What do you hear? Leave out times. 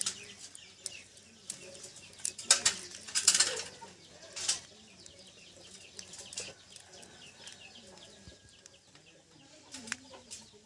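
Quail eggshell and membrane being cut open with a small blade: sharp, crackling snips, with fowl-like clucking underneath.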